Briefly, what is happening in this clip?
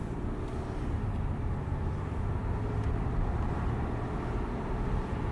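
Car driving along.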